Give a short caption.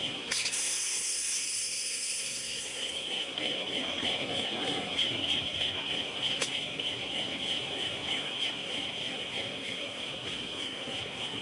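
Cast film line's winding station running through an automatic roll change, with a steady high-pitched whine.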